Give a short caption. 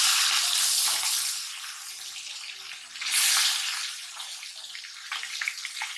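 Pieces of snakehead fish frying in hot oil in an iron wok, sizzling, with a metal spatula scraping and tapping as it stirs.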